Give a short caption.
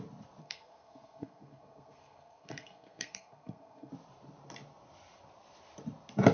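Plastic Lego bricks clicking and snapping as pieces are pressed onto a brick-built figure: scattered sharp clicks.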